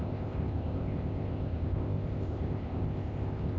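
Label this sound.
traffic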